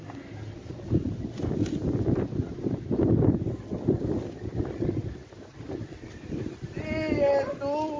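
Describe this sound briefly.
Outdoor background noise: a steady low rumble, which turns louder and uneven.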